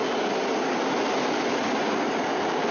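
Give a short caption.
Metro de Madrid Serie 9000 electric train running out of an underground station into the tunnel: a steady, loud rumble of wheels on rails, with a whining tone that glides up and down in pitch.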